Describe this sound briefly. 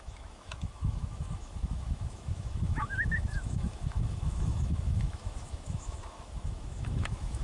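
Low, irregular rumbling of wind buffeting the microphone in open country.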